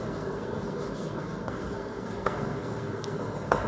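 Chalk writing on a chalkboard: scratching strokes and a few light taps of the chalk as a word is written, over a steady background hum.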